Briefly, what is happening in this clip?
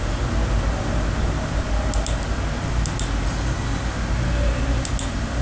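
Computer mouse clicks.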